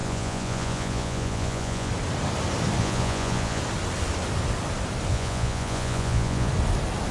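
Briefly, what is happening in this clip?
Wind blowing.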